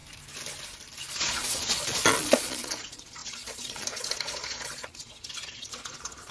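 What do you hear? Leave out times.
Tap water running and dripping into a plastic bag of mussels in a stainless steel sink.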